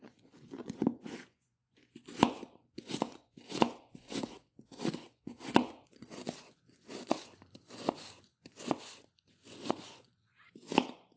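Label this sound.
knife chopping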